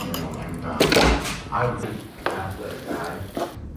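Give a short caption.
Kitchen clatter: a fork and bowl clinking and utensils knocking on a frying pan while eggs are prepared. It comes as a string of sharp knocks and clinks, one briefly ringing.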